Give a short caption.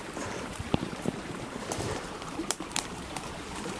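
Steady rush of a river flowing, with occasional snaps and rustles of dry twigs and brush as someone moves through it.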